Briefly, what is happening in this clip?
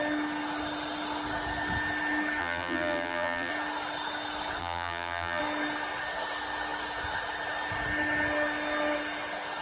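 Four spindles of a multi-spindle CNC router (FORSUN FS1631-4H) running with a steady whine while the machine cuts into a wooden board. Shorter higher tones come and go over the whine as the heads work.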